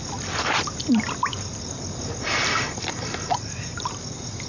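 Crickets chirping steadily in the night. A few brief, soft noises, like small movements, come through about a second in and again near the middle.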